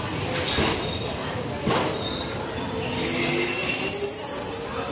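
Indian Railways passenger coaches rolling past as the train comes into the station, their wheels knocking twice over rail joints. From about three seconds in comes a high-pitched wheel squeal, the loudest part, as the train slows.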